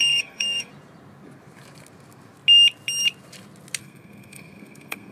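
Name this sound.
buzzer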